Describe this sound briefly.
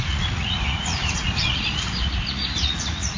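Small birds chirping and singing, many short rapid calls, over a steady low rumble of outdoor background noise.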